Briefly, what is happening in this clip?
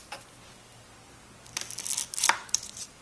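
Tiny kitchen knife slicing a small red onion on a miniature wooden cutting board.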